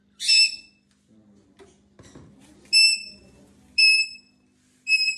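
Caged parrot giving four short, loud, high-pitched whistled calls about a second apart, the first harsher and more screechy than the rest.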